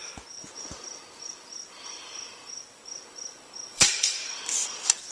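One sharp crack about three and a half seconds in: a single shot from a scoped pump-up airgun. Under it an insect chirps steadily, about three times a second.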